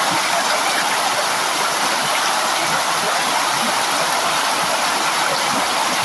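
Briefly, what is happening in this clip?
Mountain river running in a steady, even rush of water, mostly hiss with little deep rumble.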